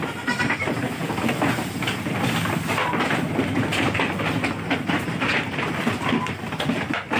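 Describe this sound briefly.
Goats bleating now and then over a steady rustling and crackling of Napier grass being carried through bamboo goat pens.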